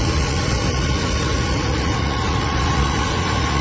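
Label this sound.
wind, engine hum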